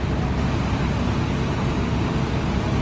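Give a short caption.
Steady interior noise of a diesel multiple unit running at speed: the engine's low drone and the wheels rolling on the rails, at an even level throughout.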